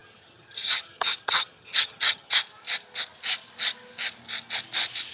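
A quick run of about seventeen short, sharp mechanical clicks, about four a second, starting about half a second in and stopping near the end.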